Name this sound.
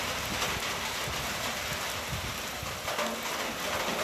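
rain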